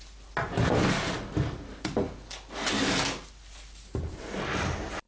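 Handling noises on a wooden workbench: knocks and rubbing as a dyed pig skull, its jawbone and a bowl are picked up, wiped and set down. The loudest knock comes about half a second in, and the sound cuts off suddenly near the end.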